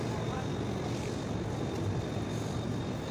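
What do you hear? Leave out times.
Heavy low rumble of a train heard from inside the passenger car.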